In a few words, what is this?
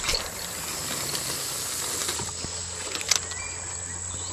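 fishing reel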